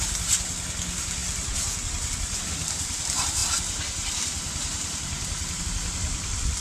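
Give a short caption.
Small engine of a power sprayer running steadily, pumping water through the hose, with a steady hiss of spray over it.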